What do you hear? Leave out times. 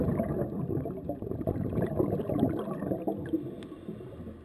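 A scuba diver's breath bubbling out through the regulator, heard underwater.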